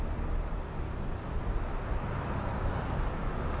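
Steady rush of wind and road noise on the microphone of a rider cruising at low town speed on an FKM Slick 400 maxi-scooter, its engine not standing out from the wind.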